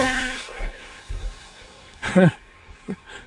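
Small brushless electric motor (Racerstar 2205-2300kv) spinning a Gemfan 6042 two-blade propeller on a hand-launched flying wing. It gives a steady high whine with strong overtones at launch throttle, which fades away after about a second as the plane flies off. A short laugh comes near the end.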